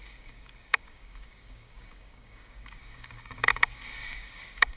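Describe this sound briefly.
Paraglider gear being handled on a grassy launch: rustling of the nylon wing and its bag, with footsteps in dry grass and irregular sharp clicks and knocks from the kit. Under it is a low, steady wind rumble on the microphone.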